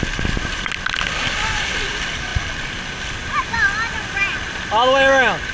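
Steady hiss of water spraying from splash pad fountains and jets, with a few sharp clicks about a second in and a voice calling out near the end.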